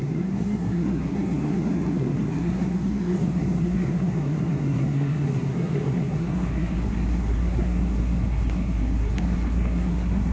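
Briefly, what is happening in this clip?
2022 Dodge Challenger R/T 5.7-litre HEMI V8, breathing through Dynomax Race Bullet resonators in place of the stock mufflers with the resonators deleted, just fired on a cold remote start and running at a steady fast cold idle.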